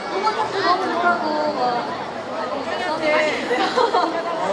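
Speech: women talking into handheld microphones, with overlapping chatter.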